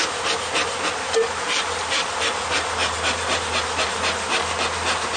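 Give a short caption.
Honey bees buzzing steadily around an exposed hive.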